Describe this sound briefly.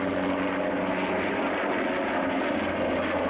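NH90 military helicopter flying past in a display, its turbine engines and rotor blades making a loud, steady sound.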